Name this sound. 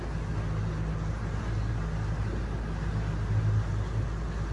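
boat engine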